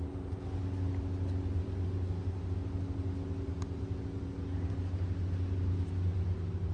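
A steady low mechanical hum that holds one constant pitch throughout.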